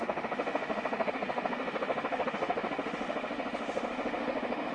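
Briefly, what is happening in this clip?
Helicopter rotor chop.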